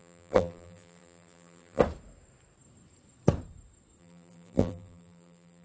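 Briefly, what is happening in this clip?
Steady, regular thuds of a long-handled tamper pounding the earth around a stone pillar footing.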